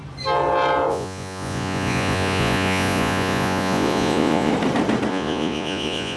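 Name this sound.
train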